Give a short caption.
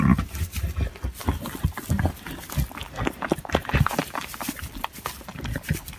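Cotswold ewes and newborn lambs shifting in straw right at the microphone, with constant rustling and clicks.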